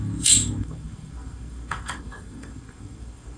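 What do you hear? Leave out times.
Scattered light clicks and knocks of small metal hardware and a wooden plank being handled and fitted together.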